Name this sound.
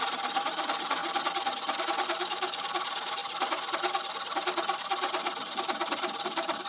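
hand saw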